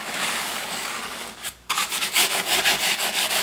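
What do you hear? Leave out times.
A hand trowel and float scraping and smoothing gritty wet concrete in a countertop form, in repeated strokes with short pauses between them.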